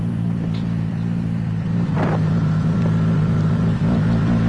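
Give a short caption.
Car engine accelerating hard through the gears.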